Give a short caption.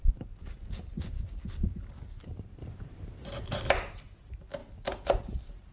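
Kitchen knife chopping a red onion on an end-grain wooden cutting board.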